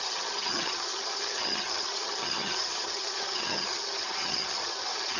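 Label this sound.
power scraper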